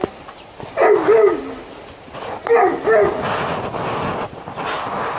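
A dog vocalizing twice, two short pitched calls about a second and a half apart.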